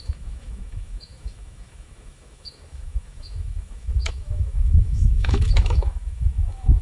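Wind rumbling on the microphone, growing stronger about three and a half seconds in. A sharp click, then a brief scrape of climbing shoes against the rock as the climber moves his feet up. Short high bird chirps every second or so in the first half.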